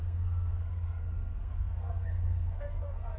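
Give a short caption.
Busy city street.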